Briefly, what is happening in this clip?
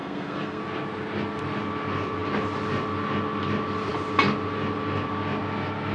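Whirlpool FSCR90425 front-loading washing machine on its 1000 rpm spin: the drum spins with a steady motor whine of several held tones over a rumble.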